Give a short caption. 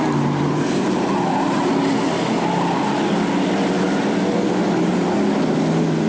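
A pack of figure 8 stock cars' engines running together on the track, several engine notes rising and falling over one another.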